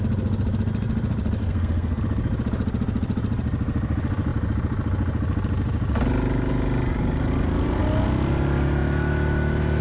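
Yamaha Grizzly 700 ATV's single-cylinder engine running at low revs with a rapid firing beat. About two-thirds of the way in the sound changes suddenly, and the engine's pitch then rises steadily as it picks up speed.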